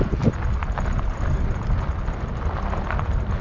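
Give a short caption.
Electric bike riding on a rough dirt road: wind rumbling on the microphone, with tyre noise and irregular clicks and knocks from the bike rolling over stones.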